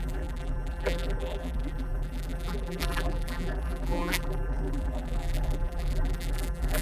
weekly market - cologne, pastor könn place, weekly market
marktplatz morgens, schritte auf nassemkopfsteinpflaster, kundengespräche, geldwechsel
soundmap: köln/ nrw
project: social ambiences/ listen to the people - in & outdoor nearfield recordings
4 June 2008